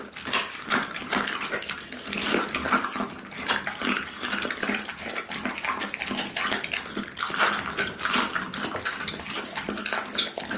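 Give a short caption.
A pit bull chewing a raw bone-in chicken thigh: steady wet chewing and crunching of meat and bone, with a few sharper, louder cracks.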